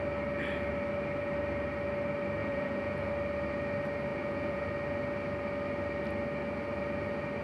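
Steady background hum with a constant mid-pitched whine over an even noise, unchanging throughout, with no distinct events.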